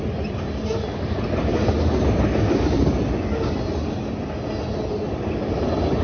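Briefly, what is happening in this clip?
Freight train of tank cars rolling past at close range.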